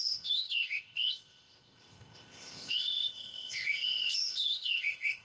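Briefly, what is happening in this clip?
Caged oriental magpie-robin (kacer) singing a long, loud bout of rapid, varied whistled phrases packed with imitated calls ('full isian'), with brief pauses between bursts.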